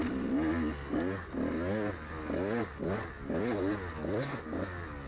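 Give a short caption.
2013 KTM 200XC-W two-stroke single-cylinder engine under hard riding, its pitch rising and falling over and over as the throttle is opened and closed.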